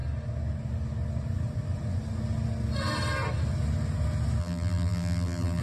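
CN diesel locomotive's air horn at a grade crossing: a long blast ends at the start, one short blast comes about two and a half seconds in, and the next long blast begins at the end, over the steady low rumble of the approaching freight train.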